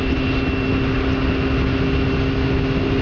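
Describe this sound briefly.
Motor scooter riding along the road: steady wind rush on the handlebar-mounted action camera's microphone over the engine and road noise.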